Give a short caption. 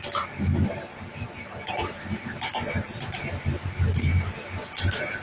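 Irregular, scattered clicks and taps of a computer keyboard at a desk.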